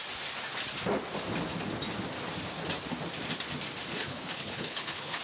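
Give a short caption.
Rainstorm: rain falling steadily on leaves and pavement.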